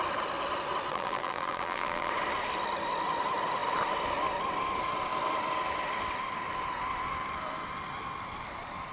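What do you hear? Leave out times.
Radio-controlled scale crawler's electric motor and geared drivetrain whining at a steady pitch as it drives.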